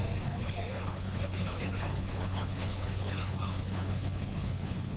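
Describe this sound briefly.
Steady low drone of a Cessna's single piston engine and propeller, heard from inside the cabin.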